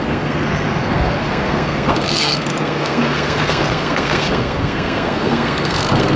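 Sea and wind noise on a small fishing boat, with a low steady hum underneath, a few light clicks, and a brief hiss about two and a half seconds in.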